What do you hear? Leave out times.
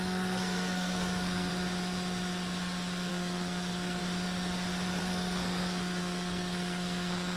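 Bixler 2 RC plane's brushless electric motor and pusher propeller running at steady speed, a steady whine heard from a camera riding on the plane.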